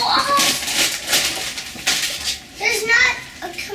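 Young children's voices, with crackling and tearing of wrapping paper as a gift box is unwrapped.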